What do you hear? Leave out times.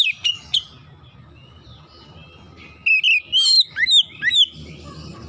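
Caged oriental magpie-robin singing.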